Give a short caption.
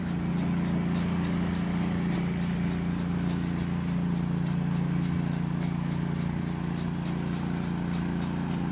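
A small engine running steadily with an even low hum.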